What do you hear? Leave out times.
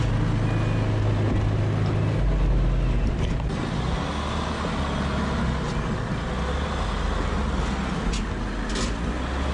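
Jeep Wrangler's diesel engine running at low revs as it crawls over wet rock and loose stones, with the tyres grinding on the rock and a few sharp knocks of stone.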